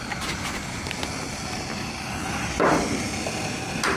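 Steady hiss of workshop background noise, with a dull knock just under three seconds in and a sharp click near the end.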